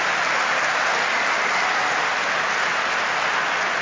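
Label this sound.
crowd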